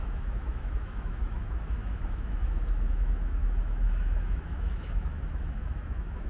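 City street ambience: a steady low rumble of traffic with a general outdoor hum.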